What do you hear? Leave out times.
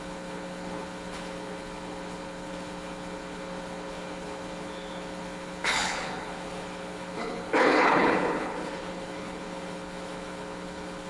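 Steady electrical hum made of several tones at once.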